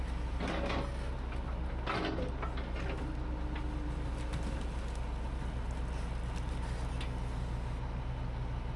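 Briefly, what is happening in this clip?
Heavy equipment's diesel engine running steadily.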